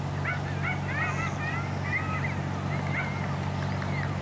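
The Twilight Express Mizukaze's diesel-electric engines give a steady low drone as the train runs past in the distance, with short high chirping calls over it.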